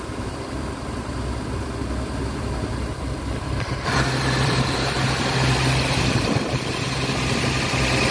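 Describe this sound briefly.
Fuso boom truck's diesel engine running steadily, powering the truck-mounted crane's hydraulics.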